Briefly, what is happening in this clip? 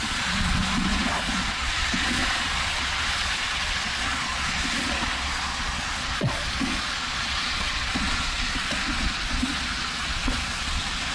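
Chicken frying in masala in an iron kadai: a steady sizzle.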